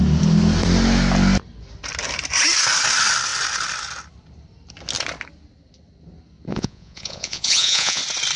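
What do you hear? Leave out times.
Plastic toy trucks being pushed and handled on a carpet.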